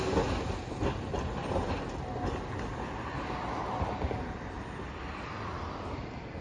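Articulated low-floor tram running past on street track: a steady rumble of wheels on rail, with scattered clicks and clatter from the rail joints, and a short steady whine right at the start.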